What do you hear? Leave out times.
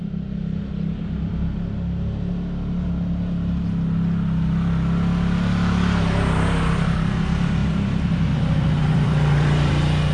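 Can-Am side-by-side UTV engine running at a steady, even drone while driving a rocky trail.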